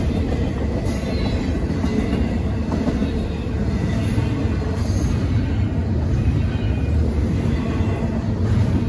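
Union Pacific intermodal freight train's double-stack well cars rolling past a grade crossing: a loud, steady rumble and clatter of steel wheels on the rails.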